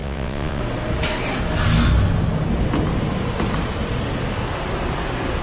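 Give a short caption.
Engine rumble and road noise of a vehicle driving slowly, heard from on board.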